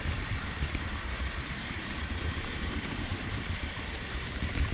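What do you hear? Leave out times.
Model railway train running along the track, heard from a camera riding on the train: a steady rumble and clatter of wheels on rail, with a high whine that comes and goes.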